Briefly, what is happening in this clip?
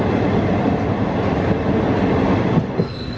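Passenger train running, heard from inside the carriage at an open window: a steady dense rumble and rattle of wheels on track, broken by several abrupt cuts.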